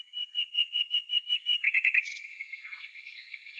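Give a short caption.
A songbird singing faintly.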